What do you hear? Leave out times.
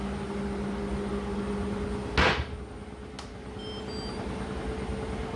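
Whirlpool WFO3P33DLXUK dishwasher control panel giving short high beeps as its programme buttons are pressed. A steady low hum runs underneath.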